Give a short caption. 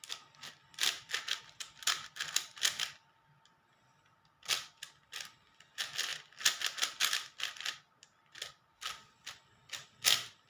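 Plastic speed cube being turned rapidly by hand.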